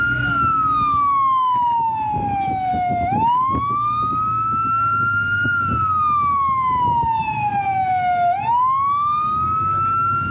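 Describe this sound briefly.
Fire truck siren wailing.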